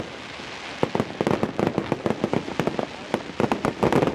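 Aerial fireworks display going off: after a short lull, a rapid run of sharp bangs and crackles from shell bursts begins about a second in and is thickest near the end.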